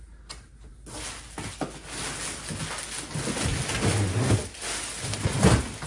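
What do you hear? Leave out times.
Cardboard packing being pulled out and handled: crackling, scraping rustle with several dull thumps.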